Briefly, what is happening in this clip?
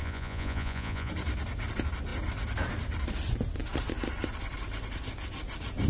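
Paper blending stump rubbing graphite into a paper drawing tile: a faint, uneven scratchy rubbing as the shading is smoothed towards the centre.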